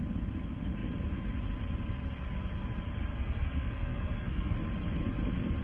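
Steady low rumble of the Soyuz rocket's first-stage engines during ascent, heard inside the crew capsule through a narrow onboard audio feed, with a faint steady tone above it.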